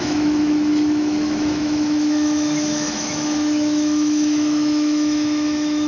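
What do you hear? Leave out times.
ATC CNC router running, a steady whine over a rushing hiss.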